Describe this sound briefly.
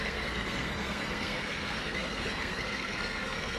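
Band sawmill running steadily, its blade sawing lengthwise through a large mahogany log, with a steady high whine over the cutting noise.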